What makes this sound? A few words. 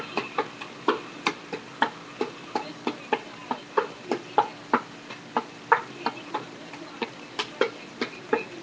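juggling clubs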